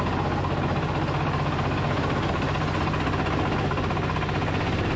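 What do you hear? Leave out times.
Racing kart engine heard onboard, running hard through a lap with wind noise on the microphone.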